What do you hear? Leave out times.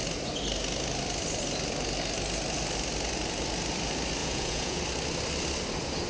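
Rental go-kart engine running hard, heard close up from an onboard camera on the kart, its pitch rising and falling as the kart accelerates and slows through the corners.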